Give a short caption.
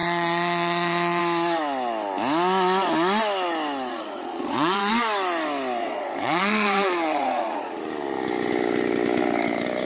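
Dolmar PS-5100S 50cc two-stroke chainsaw with a 20-inch bar and full-chisel chain bucking a hackberry log.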